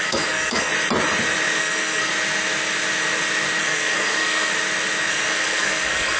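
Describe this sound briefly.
A hammer nailing on the roof.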